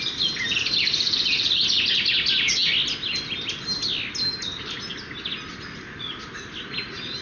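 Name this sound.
bird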